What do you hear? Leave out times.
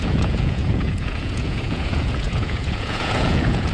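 Wind rushing over an action camera and knobby tyres rolling on a dirt trail during a fast downhill mountain bike descent, with the bike knocking and rattling over bumps.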